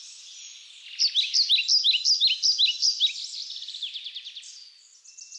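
Songbird singing: a rapid series of short, high chirping notes, loudest between about one and three seconds in, then fainter.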